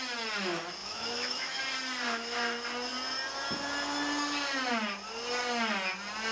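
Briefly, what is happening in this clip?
Electric oscillating cast saw running with a steady whine, its pitch dipping again and again as the blade is loaded cutting through the cast at the toe end.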